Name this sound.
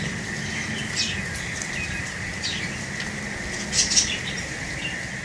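cow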